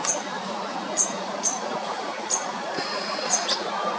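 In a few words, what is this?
goldfinch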